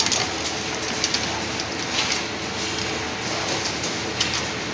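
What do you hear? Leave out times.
Vial conveyor and inspection machine running: a steady mechanical rattle and hum from the mesh-belt conveyor and rollers, with irregular sharp clicks and clinks of glass vials knocking together as they are carried along.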